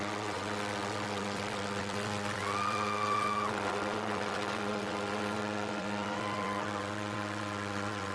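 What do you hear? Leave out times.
Engine and air propeller of an air-propelled boat running at speed, a loud steady drone.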